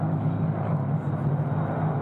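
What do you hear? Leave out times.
Massed Spitfire and Hurricane formation, its many piston engines making a steady deep drone that grows louder as the formation approaches.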